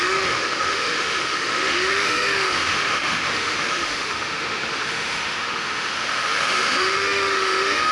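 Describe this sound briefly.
Ride-along sound from a small motor scooter moving through city traffic: engine running with its pitch rising and falling as it speeds up and slows, over steady road and wind noise.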